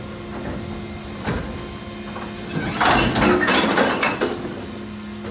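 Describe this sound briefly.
Electric Mack LR New Way Sidewinder side-loading garbage truck humming steadily while working at the curb, with scattered knocks and clanks.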